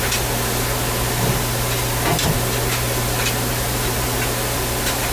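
Multimeter test-probe tips clicking now and then against the pins and solder lugs of a 6V6 output-tube socket, at irregular intervals, the loudest click about two seconds in. Under the clicks runs a steady low mains hum.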